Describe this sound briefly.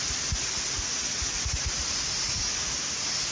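Steady rushing hiss of a mountain stream flowing.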